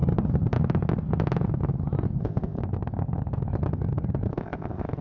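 Space shuttle Endeavour's rockets heard from afar as it climbs after liftoff: a deep continuous rumble with dense, irregular crackling.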